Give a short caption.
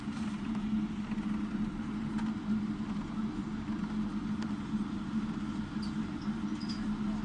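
Steady cabin noise of a Boeing 777-300 taxiing, heard from inside the cabin: a constant low engine drone under a rushing air noise.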